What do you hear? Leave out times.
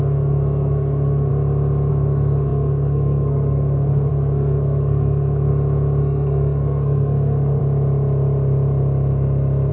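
Motorcycle engine on the move.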